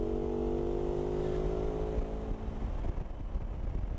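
Motorcycle engine held at high revs while overtaking, a steady engine note that dies away about three seconds in as the throttle eases, over a constant low wind rumble.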